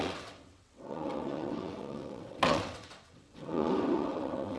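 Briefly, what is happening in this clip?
Sliding barn door on an overhead rail being pushed back and forth.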